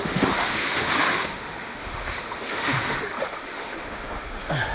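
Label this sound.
wading water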